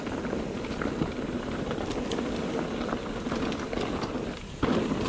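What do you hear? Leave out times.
Mountain bike being ridden over a rough dirt trail: steady tyre and wind noise on the handlebar camera's microphone, with frequent sharp knocks and rattles as the bike hits bumps.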